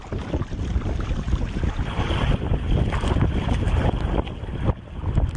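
Strong, gusting wind buffeting the microphone over the wash of choppy, whitecapped sea, with a brighter rush of splashing water from about two seconds in. A gale the paddler reckons at a good 35 knots.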